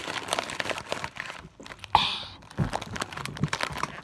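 BeanBoozled jelly bean bag crinkling as hands handle it and reach in, a run of short rustles with one louder crackle about two seconds in.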